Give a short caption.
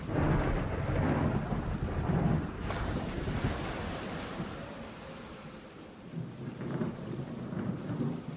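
Thunderstorm.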